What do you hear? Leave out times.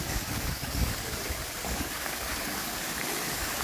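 Waterfall rushing: a steady, even wash of falling water.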